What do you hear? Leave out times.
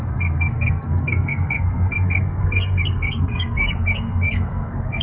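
Backyard birds chirping in quick runs of short repeated notes throughout, over a steady low rumble.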